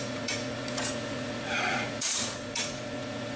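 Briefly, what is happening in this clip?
Metal parts clinking, clanking and scraping against a steel welding table as the pieces are handled and set in place: a series of short, irregular metallic knocks over a steady low hum.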